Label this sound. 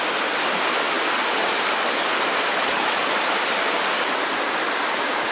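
stream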